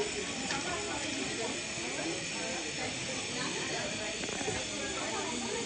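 Steady hiss of a glassworker's gas bench torch, with people talking in the background.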